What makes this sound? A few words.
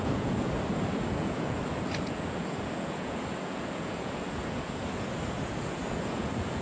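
surf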